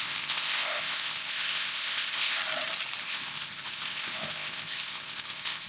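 Fried rice sizzling in a hot wok as a spatula stirs and turns it: a steady frying hiss. This is the final stir of the finished dish before it comes off the heat.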